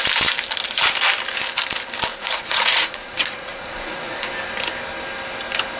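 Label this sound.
card pack wrapper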